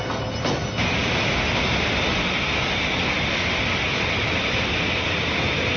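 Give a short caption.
Sawmill machinery running with a steady mechanical noise.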